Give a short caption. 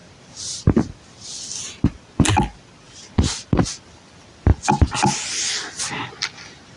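Handling noise from a phone being held and tapped: about a dozen sharp, irregular taps and knocks, some in quick clusters, with a few soft hissy puffs between them.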